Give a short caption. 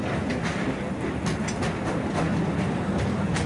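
Postojna Cave's narrow-gauge open-carriage train running along its track through a narrow rock tunnel: a steady low rumble of wheels and drive.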